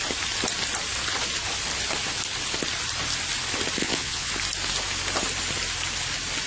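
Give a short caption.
Steady rain falling into a puddle and onto wet ground, with single drops ticking close by and now and then a louder drip.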